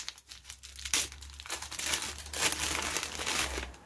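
A small advent-calendar package being unwrapped by hand: its wrapping crinkles and rustles in uneven handfuls, busiest in the second half.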